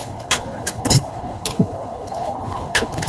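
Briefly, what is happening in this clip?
Light knocks and clicks of kitchen utensils and plastic bowls being handled on a counter.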